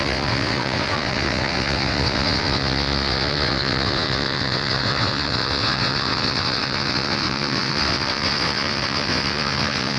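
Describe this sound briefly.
Water trickling and running steadily through rice-paddy irrigation channels.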